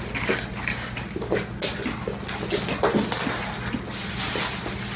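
Dogs moving about on a hardwood floor: scattered light clicks and taps of claws and paws.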